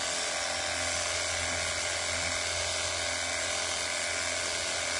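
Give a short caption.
Battery-powered cordless pressure washer running without a break: a steady whine from its electric motor and pump over an even, high hiss.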